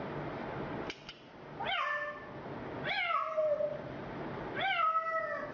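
Three drawn-out meows at about 1.5, 2.5 and 4.5 seconds in, each with a quick rise and then a long slide down in pitch. Before them a steady hiss cuts off about half a second in, followed by two faint clicks.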